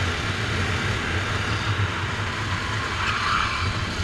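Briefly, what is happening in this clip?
Rental kart engine running hard under racing load, heard from on board.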